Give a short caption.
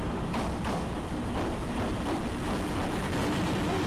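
24 series blue-train sleeper coaches rolling past close by: a loud, steady rumble with a few short wheel clicks and a low hum that comes and goes.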